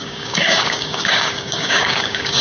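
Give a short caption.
A hand squishing and mixing raw prawns with a salt, turmeric and chilli powder coating in a bowl: irregular wet squelches and clicks.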